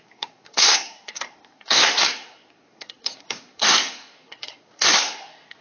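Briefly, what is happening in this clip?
Cordless impact wrench running in short bursts, driving in the bolts that fasten a new radiator fan blade to its fan clutch.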